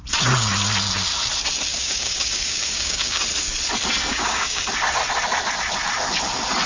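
Loud, steady hiss of a jet from a hand-held hose nozzle, cutting in abruptly under half a second in, with a short low hum for about a second as it starts.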